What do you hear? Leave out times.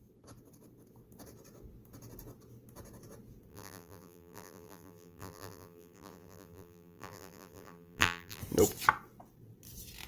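A scratch-off lottery ticket being scratched with a red scratcher coin: a long run of faint, quick scraping strokes across the card's coating.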